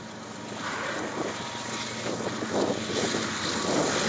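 Doublestack freight train rolling past with steady wheel and rail noise, joined by the mid-train remote GE ES44AC diesel locomotive's engine, growing louder from about a second in as the unit comes underneath.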